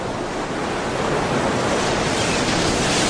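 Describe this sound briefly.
Ocean surf washing onto the shore, fading in and growing steadily louder.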